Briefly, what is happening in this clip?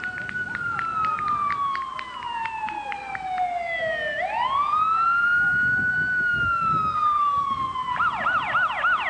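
Emergency-vehicle siren wailing.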